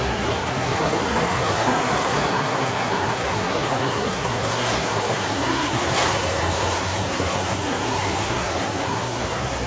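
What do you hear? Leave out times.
Freight train of enclosed autorack cars rolling past: a steady rushing noise of steel wheels on rail, with an occasional faint click.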